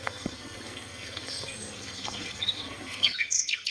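Outdoor background with birds chirping here and there; near the end a rapid run of high, sharp chirps, several a second.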